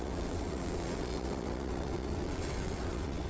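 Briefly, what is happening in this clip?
New York City subway train pulling into an underground station.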